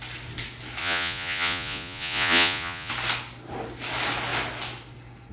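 Packing paper rustling and crinkling in repeated bursts as it is pulled off a rifle bolt by hand, dying down near the end.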